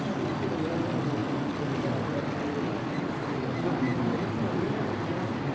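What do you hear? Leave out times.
Steady exhibition-hall background of murmured voices, with model trains running on the layout.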